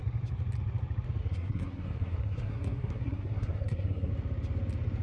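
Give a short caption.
ATV (quad bike) engine running steadily, heard from the rider's seat as a continuous low, evenly pulsing throb.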